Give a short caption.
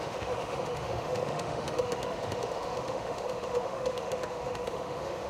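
Small metal wheels of a rake of garden-railway freight cars rolling steadily along the track, heard from aboard the train.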